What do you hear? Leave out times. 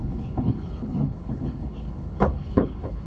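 Scattered knocks and clicks from a car being refuelled, heard from inside the cabin over a low steady rumble.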